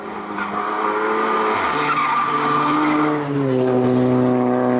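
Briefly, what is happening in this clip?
VW Golf GTI hill-climb race car's engine revving hard, its pitch climbing through each gear and dropping off at gear changes and lifts for corners, over several passes with abrupt jumps between them.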